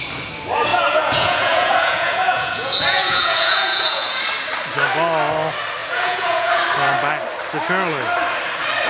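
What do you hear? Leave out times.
Basketball game in a large gym: a ball being dribbled on the hardwood court and players' voices echoing in the hall.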